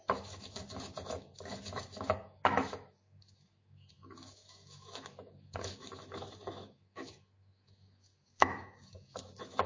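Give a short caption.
Stone pestle grinding and pounding chili, shallots, garlic and salt in a stone cobek into a spice paste: repeated scraping and knocking of stone on stone, with a few brief pauses.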